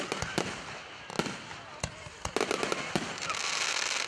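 Aerial fireworks shells bursting: a string of sharp bangs, with a rapid cluster about two and a half seconds in. Near the end, a burst of crackling from a glittering gold shell.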